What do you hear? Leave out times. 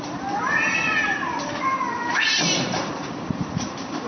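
Cat yowling in long, wavering, drawn-out calls, three of them.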